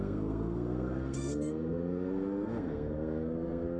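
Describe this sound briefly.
Modified Yamaha Exciter motorcycle with a 65+4 big-bore build, heard from the saddle as it pulls away and accelerates hard. Its loud exhaust note climbs through each gear and drops sharply at every shift.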